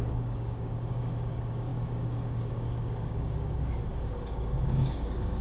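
Semi truck's diesel engine running steadily at low speed, heard from inside the cab as a low hum. The hum briefly gets louder and changes note a little over four seconds in.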